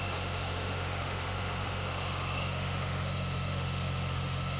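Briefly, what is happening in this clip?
BMW K1300S inline-four engine starting up.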